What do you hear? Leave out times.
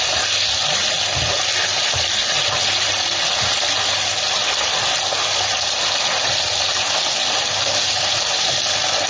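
Sausages and eggs frying in a pan: a steady sizzle.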